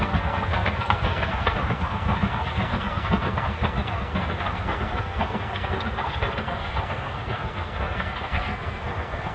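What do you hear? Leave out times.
Steam locomotive hauling a passenger train: working exhaust and the rumble of the coaches on the rails, continuous and slowly fading as the train draws away.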